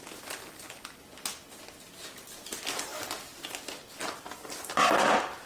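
Packaging crinkling and rustling as a mailed package is cut and pulled open by hand, with scattered small crackles and one louder rustle of about half a second about four and a half seconds in.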